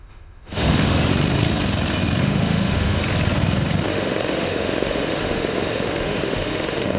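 Loud, steady noise of road-repair machinery running, starting abruptly about half a second in.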